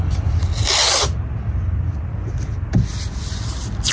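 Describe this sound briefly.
Masking tape being pulled off the roll and pressed down along the edge of a canvas patch.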